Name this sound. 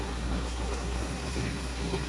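excavator engine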